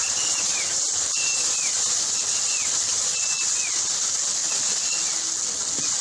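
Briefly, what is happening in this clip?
Pounded onion, garlic, ginger and green chillies frying in hot mustard oil in a kadhai, a steady sizzling hiss as the paste browns.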